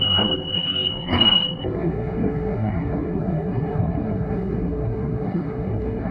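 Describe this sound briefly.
Commuter rail car rumbling along at a station.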